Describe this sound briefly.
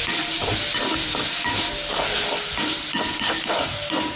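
Diced chicken and onion frying in oil in a metal pan with a steady sizzle, while a wooden spatula stirs it, knocking and scraping against the pan many times.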